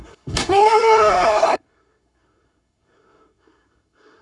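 A man's loud, high-pitched gasp of fright at the sight of a huge cockroach, starting suddenly, held for about a second and cut off abruptly.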